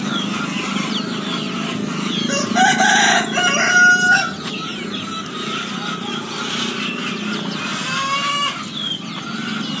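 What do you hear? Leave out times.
Chickens clucking and cheeping.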